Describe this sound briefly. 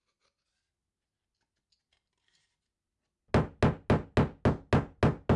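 Hand-shaping of a wooden axe handle.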